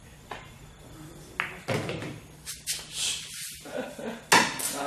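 Pool cue striking the cue ball about half a second in, then a sharper click of ball on ball about a second later. Louder rustling noises follow, and a man's voice comes in near the end.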